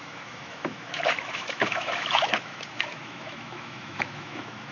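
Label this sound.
water splashing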